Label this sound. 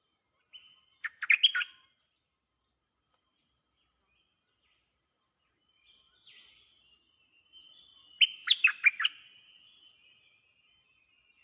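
bulbul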